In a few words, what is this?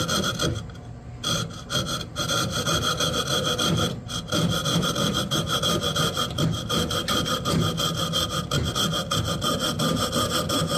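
hand saw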